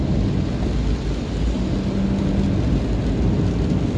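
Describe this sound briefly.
Car driving on a wet road, heard from inside the cabin: a steady low rumble of engine and road with the hiss of tyres on wet asphalt and rain on the windscreen.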